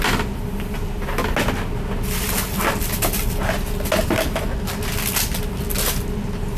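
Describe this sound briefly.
Hollow plastic storage bins knocking and clattering as they are handled and stacked into a shopping cart: a handful of sharp knocks with some rattling in between, over a steady hum.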